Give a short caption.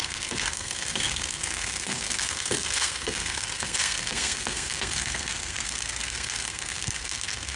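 Fusilli pasta frying in a hot pan, sizzling steadily while a spatula stirs and tosses it, with many small clicks and scrapes of the spatula against the pan.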